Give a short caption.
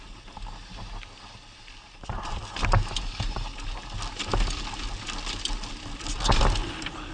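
Mountain bike riding down a dirt singletrack: a steady rush of tyres rolling on dirt, broken several times by loud clattering as the bike rattles over bumps.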